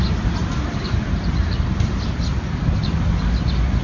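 Small birds chirping in quick, repeated short notes over a loud, uneven low rumble.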